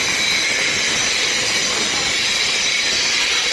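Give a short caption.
Angle grinder with a cut-off disc cutting through steel sheet.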